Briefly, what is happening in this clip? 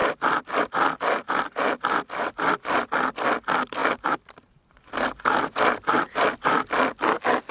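Bushstar hand chainsaw.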